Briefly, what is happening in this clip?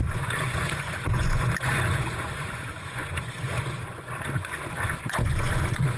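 Whitewater rapids rushing and splashing around a kayak, with a heavy low rumble and frequent irregular loud splashes as the boat runs through the waves.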